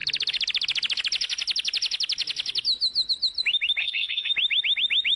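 Domestic canary singing a fast, loud series of trills, each made of quick repeated notes, switching to a new trill three times: a lower roll, then a higher and louder one, a short slower run, and a trill of falling notes.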